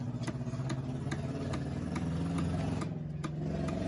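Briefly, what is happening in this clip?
An engine running with a steady low hum. Sharp knocks of a heavy knife striking a wooden chopping block come every so often.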